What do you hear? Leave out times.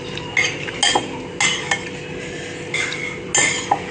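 Metal spoon clinking and scraping against a ceramic plate as rice is scooped up, in a run of short, irregular, sharp taps.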